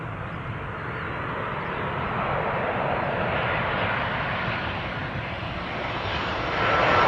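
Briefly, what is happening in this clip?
Airliner on landing approach passing low overhead.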